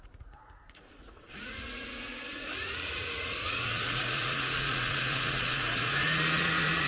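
Power drill drilling small guide holes into the camper's wall panel: after a few light clicks, the motor spins up about one and a half seconds in, its pitch rising in steps, and then runs steadily.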